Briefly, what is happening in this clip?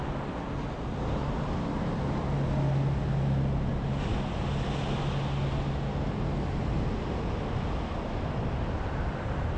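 Small waves breaking and washing up a sand-and-stone shore in a steady, continuous surf, with wind on the microphone.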